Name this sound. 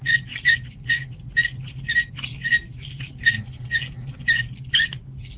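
case deburring tool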